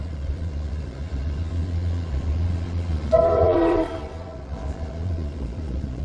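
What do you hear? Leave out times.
Amtrak GE Genesis locomotive's multi-note air horn playing a horn show.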